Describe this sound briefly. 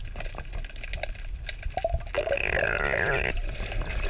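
Underwater sound of exhaled air bubbles rushing past the camera's microphone.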